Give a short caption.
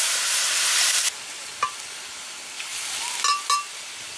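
Food frying in hot oil in a cooking pan.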